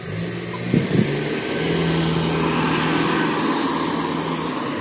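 A car driving past on the street, its tyre and engine noise swelling to a peak midway and easing off toward the end.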